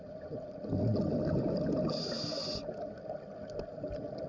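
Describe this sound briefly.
Scuba diver breathing through a regulator underwater.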